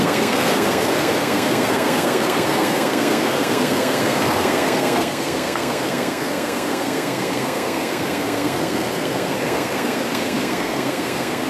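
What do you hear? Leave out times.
Stream water running steadily over rocks, a continuous rushing with no break.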